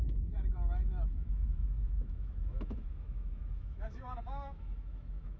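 Steady low rumble inside a passenger van's cabin, with brief snatches of people's voices about half a second in and again around three and a half seconds in.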